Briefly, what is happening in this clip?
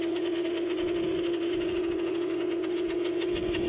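A roughly 40-year-old corded electric snowblower running as it clears snow: a steady motor whine that holds one pitch for most of the time.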